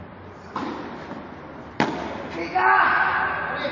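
Tennis ball struck by a racket: a fainter hit just under a second in, then one sharp crack of the near player's return about two seconds in. A man's voice follows right after.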